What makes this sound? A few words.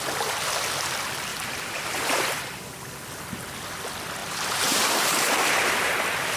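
waves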